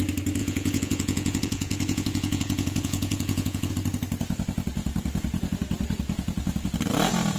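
Suzuki GS500's parallel-twin engine idling loudly through an unbaffled silencer, giving a straight-pipe exhaust note. About six and a half seconds in, the throttle is blipped twice, the revs rising and falling each time.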